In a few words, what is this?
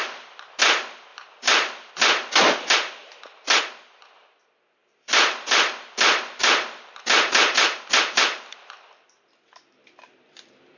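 pistol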